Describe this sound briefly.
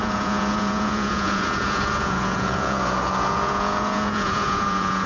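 Sport bike engine heard from on the bike at track speed, its pitch falling as the rider rolls off into corners and rising again on the throttle.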